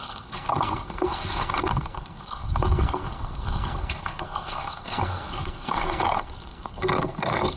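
Irregular knocks, bumps and scrapes of a Syma X8G quadcopter's body being handled, turned over and set down in grass, picked up close to its onboard camera's microphone.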